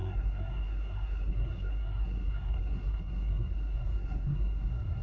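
Dubai Metro train running through an underground tunnel, heard from inside the carriage: a steady low rumble of wheels on rail with a steady high whine over it.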